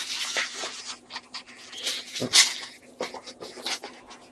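Hands handling a small cardboard box and paper leaflets: rustling and scraping with scattered light knocks, the loudest about two and a half seconds in.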